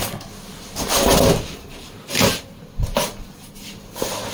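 Aarmr Tornado Rage .177 break-barrel spring air rifle being broken open and loaded: a loud metallic clack about one and a half seconds in, then a few lighter clicks.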